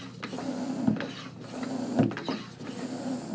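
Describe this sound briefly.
Electric tire pump running steadily with a motor hum, inflating a motorcycle airbag through an adapter to test that the airbag holds air.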